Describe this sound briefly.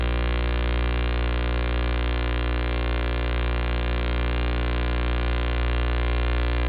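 Steady electrical hum with many overtones, unchanging throughout.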